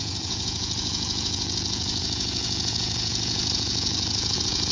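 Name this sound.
motorcycle engine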